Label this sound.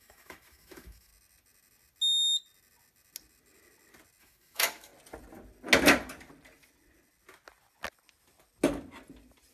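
keypad beeper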